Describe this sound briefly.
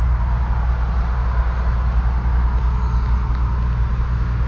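Volvo semi truck's diesel engine idling steadily, heard inside the cab as a low, even hum.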